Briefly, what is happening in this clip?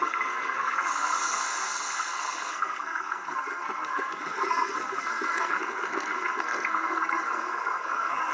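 Scuba diver breathing through a regulator underwater.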